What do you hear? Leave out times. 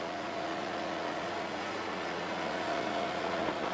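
Side-by-side UTV engine running at speed, its pitch shifting with the throttle.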